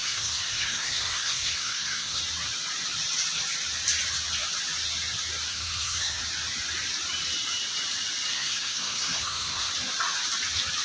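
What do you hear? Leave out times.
Steady rush of rainwater pouring and splashing, heard as an even hiss with a few faint clicks.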